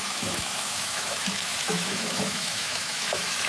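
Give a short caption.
Raw chicken wings sizzling in hot oil with browned onion and garlic in a pan, stirred with a wooden spatula.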